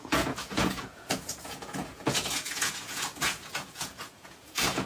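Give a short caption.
Rummaging among craft supplies on a table while searching for a ruler: irregular short rustles and light knocks of paper and tools being shifted about, with quiet gaps in between.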